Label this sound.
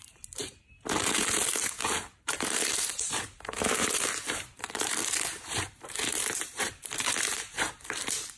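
slime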